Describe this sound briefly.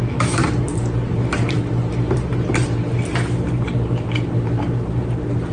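A plastic fork clicking and scraping in a clear plastic takeout clamshell, with mouth sounds of chewing pasta. A scattering of sharp clicks.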